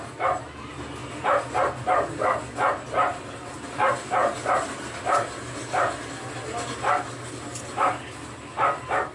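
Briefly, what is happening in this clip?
A dog barking over and over: short barks, many coming in quick runs of three or four.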